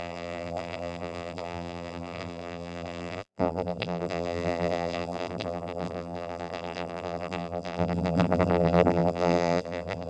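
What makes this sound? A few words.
scuba bubbles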